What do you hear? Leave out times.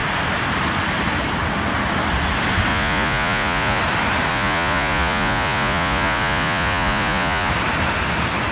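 Waterfall rushing: the steady, even noise of water falling over a wide rock ledge.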